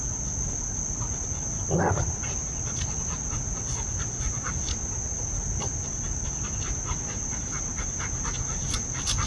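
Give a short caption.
Crickets chirring in a steady high-pitched drone, over scattered scrapes and clicks of a Rottweiler pawing at and shoving a rock across bare dirt.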